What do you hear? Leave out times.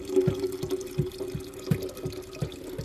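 Tap water running into a metal kettle, with a steady tone as it fills.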